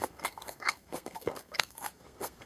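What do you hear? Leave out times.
Close-up mouth sounds of someone eating crunchy food: crisp crunches from biting into a jalebi and a raw onion ring, with chewing in between.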